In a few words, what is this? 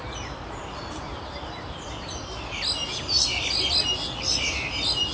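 bird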